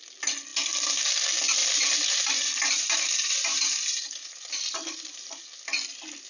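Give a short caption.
A tempering of cumin, fenugreek seeds, green chillies and curry leaves sizzling in hot oil in a stainless steel pressure cooker. It is stirred, with scrapes and clicks against the steel.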